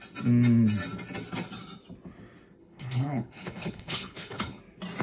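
Slotted metal spatula scraping and clicking against a cast iron skillet as it is worked under a thick pizza crust, pausing briefly in the middle. Two short vocal sounds come with it, the louder about half a second in.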